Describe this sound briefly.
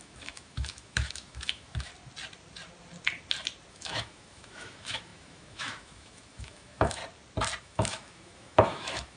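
A spatula scraping, pressing and tapping through wet clay on a board, in irregular soft strokes.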